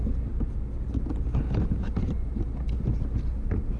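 Plastic fog light housing clicking and knocking against the bumper's fog light opening as it is pushed into place by hand, a few scattered taps over a steady low hum.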